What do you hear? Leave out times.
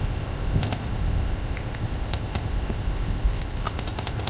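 Computer mouse clicking: a few scattered clicks.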